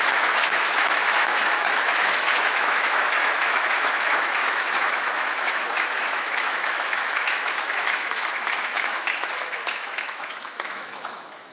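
Audience applauding steadily, fading out shortly before the end.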